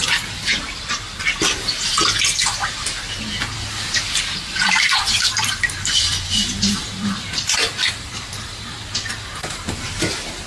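Water dripping and splashing into a pot of water as bamboo shoots are rinsed and handled, with scattered small clicks. Two sharp clicks about seven and a half seconds in are the loudest sounds.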